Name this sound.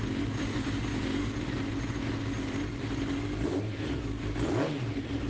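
car engine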